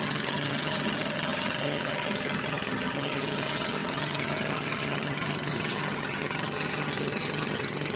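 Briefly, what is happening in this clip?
A small engine running steadily.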